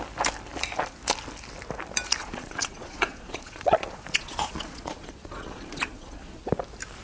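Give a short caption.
Close-up eating sounds: wide, sauce-coated strips being slurped from chopsticks and chewed, with sharp wet mouth sounds at irregular intervals.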